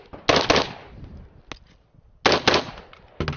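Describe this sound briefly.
AR-15 rifle with a muzzle brake firing in competition, a sharp crack on each shot with a short ringing tail.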